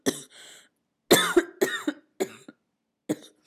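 A woman coughing into her fist: a run of coughs, a breath in, a second longer run of coughs, then one last cough near the end.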